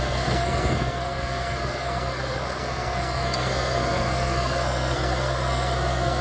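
UTB 650 tractor's diesel engine running steadily while pulling an SPC 6 pneumatic corn planter, with a steady high whine over the low engine drone.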